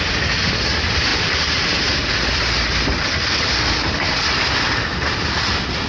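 Wind buffeting the microphone outdoors, a steady low rumble with a hiss over it.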